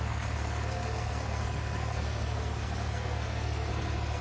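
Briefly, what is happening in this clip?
Abra water taxi's diesel engine running with a steady low drone as the wooden boat crosses the creek.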